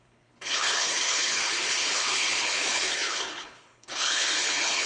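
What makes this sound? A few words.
food processor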